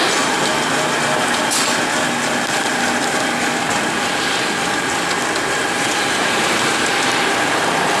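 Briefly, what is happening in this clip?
PS 120 fish filleting machine running with a steady mechanical hum.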